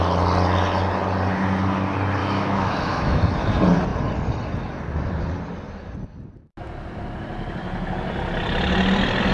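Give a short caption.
Scania V8 truck engine with an open exhaust pipe, pulled hard as the truck accelerates away, the pitch stepping with gear changes.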